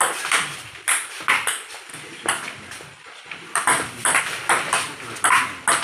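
Table-tennis rally: the ball clicks sharply off the tabletop and the players' paddles in alternation, each hit a short ringing tick. The hits are spaced about half a second apart at first and come quicker and closer together from about two-thirds of the way in.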